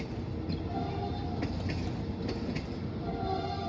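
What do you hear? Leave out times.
A Philippine National Railways diesel locomotive sounds its horn in five short blasts as it approaches the crossing.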